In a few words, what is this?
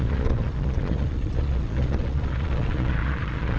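mountain bike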